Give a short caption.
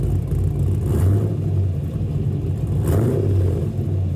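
Camaro SS V8 exhaust being revved.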